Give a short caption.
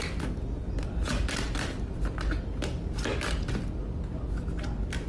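A deck of tarot cards being shuffled by hand.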